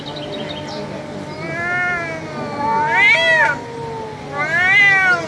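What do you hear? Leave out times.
Two male street cats yowling at each other in a face-to-face standoff: long, drawn-out wails that rise and fall in pitch.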